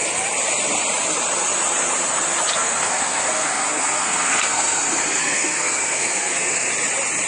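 Shallow stream flowing over rocks: a steady rush of running water, with two brief clicks, one about three seconds in and one about four and a half seconds in.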